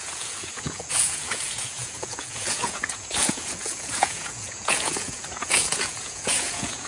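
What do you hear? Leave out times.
Footsteps and rustling of several people walking through grass and leafy undergrowth, with irregular crackles of brushed leaves and stems.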